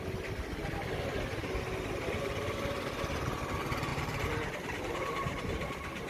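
Town street traffic: vehicle engines running and idling in a steady mix, with faint voices.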